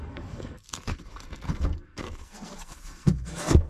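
Cardboard box and plastic wrapping rustling and knocking in irregular bursts as the packaging is handled and opened.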